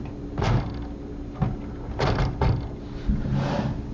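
LEGO plastic bricks knocking and clicking against each other as a large built assembly is set onto the model: one sharp knock about half a second in, then three quick clicks a little past two seconds, and a soft brief rustle near the end.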